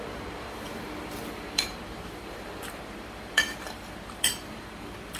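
Metal spoon clinking and scraping on a ceramic plate of fried rice, with three sharp clinks about one and a half, three, and four seconds in. Under it runs a steady hiss of rain.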